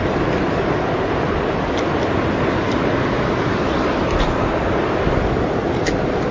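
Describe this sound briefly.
Steady rushing of a shallow river current.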